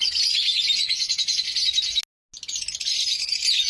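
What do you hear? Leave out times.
Fischer's lovebirds chattering: a dense, continuous high-pitched twittering with a few short breaks.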